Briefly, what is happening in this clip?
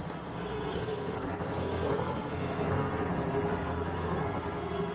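Freshly rebuilt 2013 Honda Activa scooter's single-cylinder four-stroke engine idling steadily just after being started.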